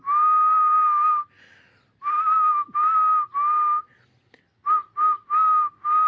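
A person whistling one high note over and over in short blasts, nine in all, the second held for about a second, to set off a sound-activated LED circuit's microphone.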